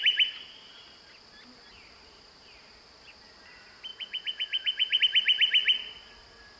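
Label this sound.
bird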